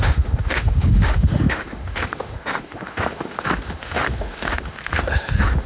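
Footsteps of a person hiking up a hill, a steady run of steps about two a second, with a low rumble in the first two seconds.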